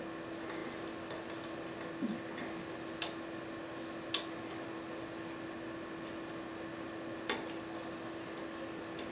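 Irregular small metallic clicks and ticks of a lock pick working the pins of a TESA TE5 paracentric five-pin euro cylinder: a scatter of faint ticks, then three sharper clicks spread over the following seconds.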